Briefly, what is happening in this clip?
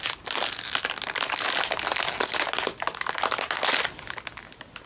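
A crinkly chip bag being pulled open very slowly, trying to make no noise: its plastic crackles and crumples in irregular spurts.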